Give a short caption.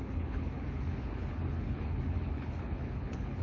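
A vehicle's engine and road noise heard from inside the cabin while driving. The sound is steady, with the engine note drifting slowly up and down.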